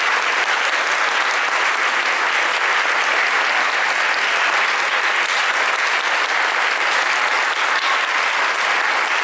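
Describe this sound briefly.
Concert audience applauding steadily.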